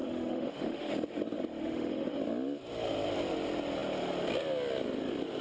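Dirt bike engine running under throttle while riding, its pitch rising and falling with the revs. The engine drops off briefly about two and a half seconds in, then climbs again.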